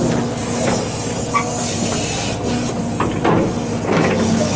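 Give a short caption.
Log truck engine running steadily to power the grapple loader's hydraulics, with about six sharp knocks and clunks from logs being gripped and set down on the rail car's load.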